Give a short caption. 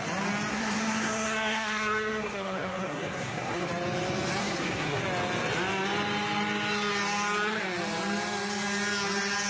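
Several motorcycle engines revving hard, their pitch climbing and dropping back again and again over a steadier engine drone.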